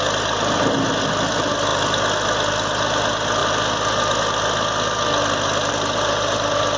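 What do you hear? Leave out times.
Crawler bulldozer's diesel engine running steadily while the machine pushes wet mud with its blade.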